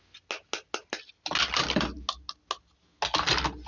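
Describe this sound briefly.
Small hard plastic toy kitchen pieces clattering and clicking against each other as hands rummage through a heap of them, in runs of quick clicks with short pauses between.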